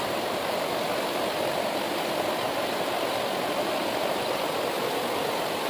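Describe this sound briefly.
Mountain river flowing, a steady, even rush of water.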